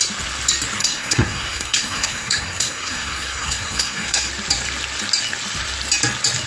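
Beef steaks and onions sizzling in a nonstick frying pan, a steady hiss broken by frequent sharp crackles, with a spatula moving the meat.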